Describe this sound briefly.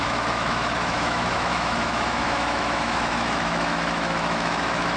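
Tractor engine running steadily at an even pace.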